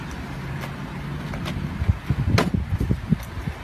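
Thumps and knocks of a man handling a car tyre, over outdoor noise, with the sharpest knock about two and a half seconds in.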